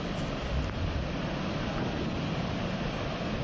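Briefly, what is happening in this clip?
Steady roar of Niagara Falls and the churning river below, with wind buffeting the microphone.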